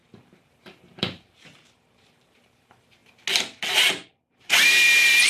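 Cordless drill boring a 1/8-inch pilot hole through DensShield gypsum tile backer board. Two short bursts come a little past halfway, then a longer run of about a second and a half with a steady motor whine that rises in pitch near the end.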